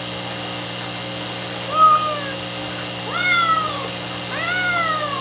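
A two-month-old black kitten meowing three times: a short falling cry, then two longer cries that rise and fall. The owner wonders whether this constant meowing is due to the unfamiliar place or the kitten looking for its mother.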